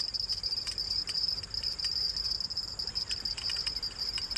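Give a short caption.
Steady high-pitched insect chorus, crickets or similar, droning without a break, with scattered faint clicks over it.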